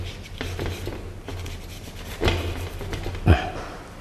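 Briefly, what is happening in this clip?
Paintbrush rubbing and dabbing paint onto paper in short, irregular strokes, over a steady low hum.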